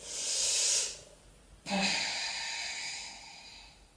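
Slow yoga breathing by a woman holding a forward bend: one airy breath of about a second, then a longer out-breath starting about two seconds in that fades away.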